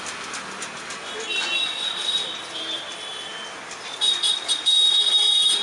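A spool of manjha (kite string) spinning on its reel as the string is wound, with a high-pitched whine that starts about one and a half seconds in and grows much louder with rapid clicking near the end, over a steady street-noise background.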